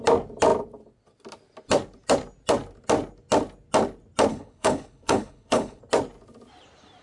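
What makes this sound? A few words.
wood chopping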